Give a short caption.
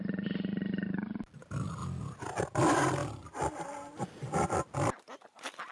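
Big cats in a run of edited clips.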